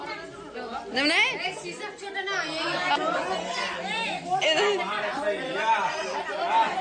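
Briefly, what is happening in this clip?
Group of people chattering, several voices overlapping.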